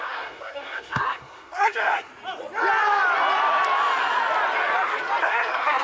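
Football crowd and players shouting, a single thump about a second in, then from nearly three seconds in loud sustained cheering and yelling from many voices at once: supporters celebrating a goal.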